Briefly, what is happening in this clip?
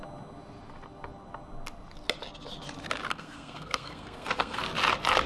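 Paper handling: a screen-printed paper poster is rustled and lifted off its print board.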